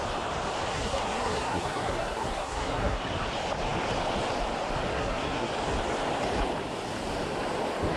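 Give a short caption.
Sea surf breaking and washing over shore rocks, with wind buffeting the microphone as a low rumble.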